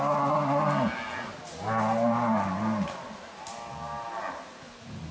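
Cattle mooing: three long, low calls, the last one fainter.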